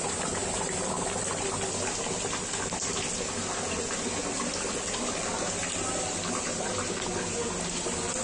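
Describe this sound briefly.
Thick butter chicken gravy bubbling at a boil in a large metal pot: a steady hiss with many small pops.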